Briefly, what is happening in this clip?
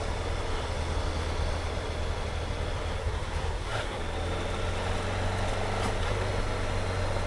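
Honda VFR1200X Crosstourer's V4 engine and exhaust running steadily while riding along a lane, with a heavy low rumble and road noise from the rear tyre.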